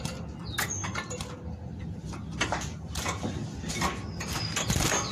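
A great tit moving about a wire cage: irregular clicks and rattles of its feet and wings on the wire and perch, the loudest knock near the end, with a few brief faint high chirps.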